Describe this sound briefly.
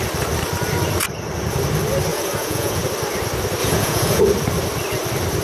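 Steady high-pitched chorus of insects.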